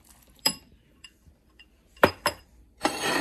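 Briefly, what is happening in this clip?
Ceramic dishes clinking and knocking together a few times as food is plated.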